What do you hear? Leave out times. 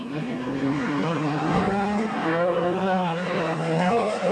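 Motocross motorcycle engines revving hard, the pitch repeatedly rising and falling with the throttle as the bikes race over the dirt track.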